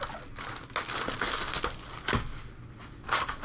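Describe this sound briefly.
A foil trading-card pack wrapper crinkling and tearing in someone's hands, with rustling as a cardboard card box is opened.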